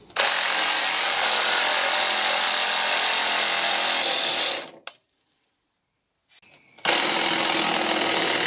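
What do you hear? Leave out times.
Handheld power saw cutting through a seized steel eccentric camber/toe bolt where it passes between an aluminium control arm and subframe, the bolt being sacrificed to free the arm.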